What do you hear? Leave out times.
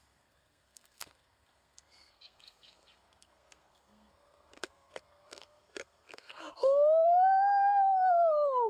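Wet chewing and lip-smacking clicks from eating roasted duck up close.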